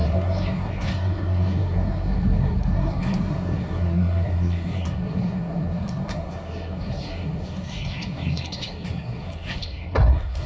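Birds chirping, over a low steady hum. About ten seconds in, a car door is shut with a single loud thump.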